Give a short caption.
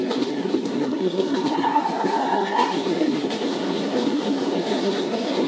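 Passenger train running, heard from an open coach doorway: a steady rumble and clickety-clack of wheels over rail joints.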